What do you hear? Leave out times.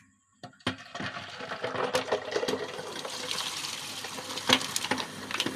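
Electric butter churn (madhani) starting up.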